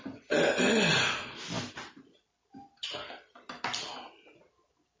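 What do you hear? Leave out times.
A woman's throat noise at a meal.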